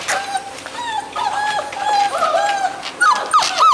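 Several seven-week-old Labrador cross puppies whimpering and whining in short overlapping high calls, louder near the end.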